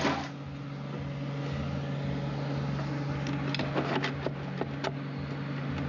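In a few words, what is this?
transmission parts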